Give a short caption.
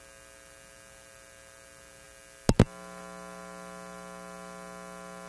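Electrical mains hum from a PA sound system, steady and with many overtones.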